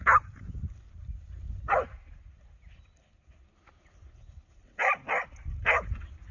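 Young Corgi–Mini Aussie cross herding dog barking while working sheep: six short, sharp barks, two quick ones at the start, one about one and a half seconds in, and three more close together near the end.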